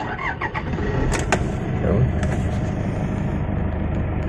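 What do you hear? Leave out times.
A couple of sharp clicks inside a car.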